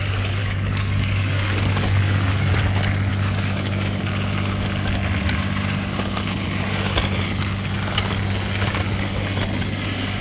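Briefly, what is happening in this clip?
Lego 9V train running along plastic track, picked up by a camera riding on the train.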